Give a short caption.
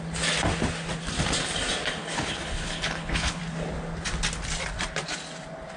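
Doves fluttering.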